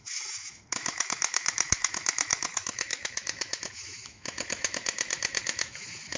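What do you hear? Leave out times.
Airsoft mini Uzi firing full-auto in long bursts.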